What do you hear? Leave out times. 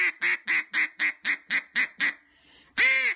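Banded Lil' Bub single reed duck call blown through a calling routine of hen-mallard quacks. The quacks come in strings separated by short pauses, several strings falling in pitch.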